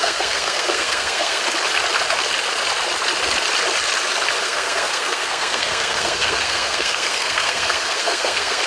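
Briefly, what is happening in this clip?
Water trickling and splashing down a rock face onto stone ledges, a steady, even patter.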